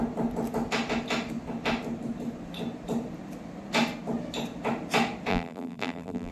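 Plastic comb scraping through long, tangled hair in about eight uneven strokes, over a steady low hum that pulses about five times a second.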